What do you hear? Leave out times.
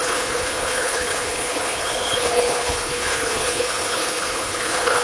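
Belt grinder grinding a forged padlock-damascus steel knife blade.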